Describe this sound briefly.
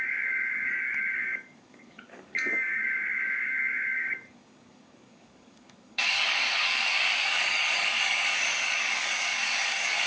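Emergency Alert System broadcast.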